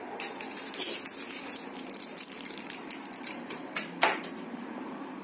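Candy wrapper crinkling in a run of quick crackles, with a sharper crackle about three and a half seconds in.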